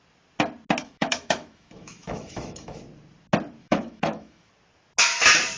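A child hitting a toy drum kit: a quick run of five strikes about half a second in, then three more around three and a half seconds in, with a louder, longer crash near the end.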